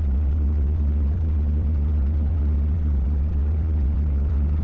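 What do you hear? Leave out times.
Volvo 144 E driving at a steady road speed, heard from inside the cabin: a loud, unchanging low drone of engine and road noise.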